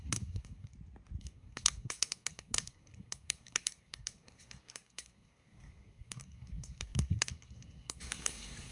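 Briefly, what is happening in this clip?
Wood campfire crackling with many sharp pops, with fish roasting on sticks over the flames.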